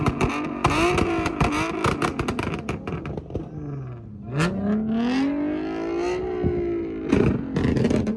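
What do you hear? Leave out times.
A performance car's engine revved hard again and again. It starts with long rises and falls in pitch.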